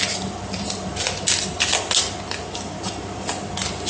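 Tarot cards being handled and shuffled by hand: a run of quick, irregular papery snaps and slides as cards are thumbed through the deck, busiest about halfway through.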